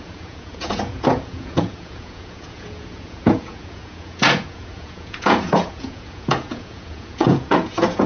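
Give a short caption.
Irregular light taps and knocks of a cat batting at a dangling mouse toy in and against a cardboard cat house.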